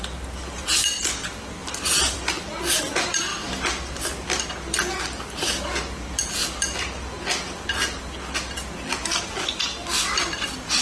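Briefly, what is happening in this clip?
Close-miked eating: wet chewing and lip smacks on mouthfuls of rice, greens and braised pork, with chopsticks clicking and scraping against a ceramic bowl. The sounds come as many short, irregular clicks and smacks.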